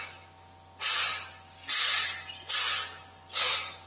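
Marker pen scratching across a whiteboard while words are written: five short scratchy strokes, about one a second.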